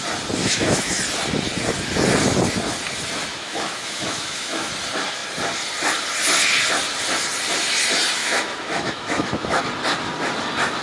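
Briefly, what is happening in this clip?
Steam hissing around a 0-6-0 saddle tank steam locomotive as it stands ready to start.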